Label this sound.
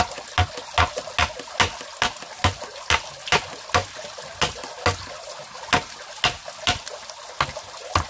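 wood striking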